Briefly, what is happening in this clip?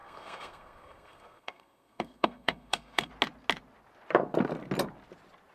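Hand tools tapping and knocking on the metal-covered bench and the CV joint.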